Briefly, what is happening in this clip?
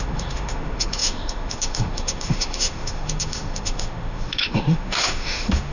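Rapid little metallic clicks of a cylinder lock being picked with a wire pick and tension wire.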